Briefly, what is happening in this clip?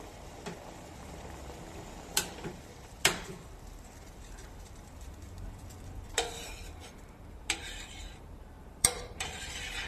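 Burdock seed decoction simmering in a stainless steel saucepan on a portable gas stove, with a steady bubbling hiss.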